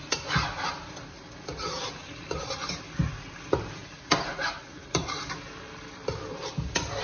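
A metal spatula stirring thick brinjal curry in a non-stick wok, scraping through the gravy and knocking sharply against the pan several times, over the sizzle of the gravy cooking on a low flame.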